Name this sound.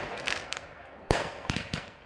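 fireworks cake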